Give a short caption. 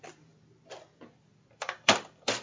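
Paper trimmer cutting a sheet of cardstock, with faint scrapes early on.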